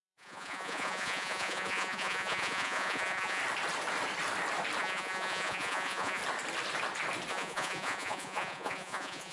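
Audience applauding, starting abruptly about half a second in and thinning out near the end.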